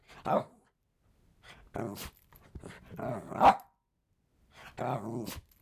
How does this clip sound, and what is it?
While I was trying to record other sounds my Yorkshire Terrier came in and got right in front of the microphone. I enticed her to bark. Funny thing is that she often will sneeze when I give her the bark command. This file is a bit of both.